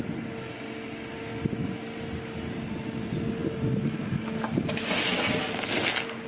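Liebherr excavator's engine and hydraulics running steadily, with scattered knocks and clanks from the bucket. About four and a half seconds in, a rush of dirt pours out of the raised bucket for about a second and a half.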